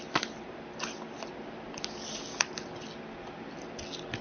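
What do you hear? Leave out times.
Gloved hands handling a baseball card and clear plastic card sleeves: faint crinkling and scattered clicks.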